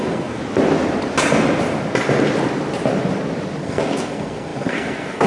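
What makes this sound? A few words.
footsteps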